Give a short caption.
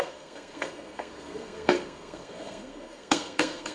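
Scattered sharp metallic knocks and clinks, about half a dozen.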